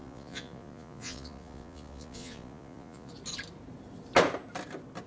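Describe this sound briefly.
Brief hisses from an aerosol can of penetrating spray, wetting the rusty threads of a rod held in a bench vise.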